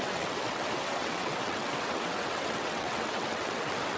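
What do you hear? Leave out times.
Waterfall: falling water rushing in a loud, steady, unbroken noise.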